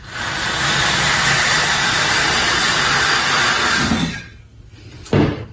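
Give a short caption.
An Amcraft blue V-groove tool's blades sliding through 1½-inch fiberglass duct board, pushed along a layout square.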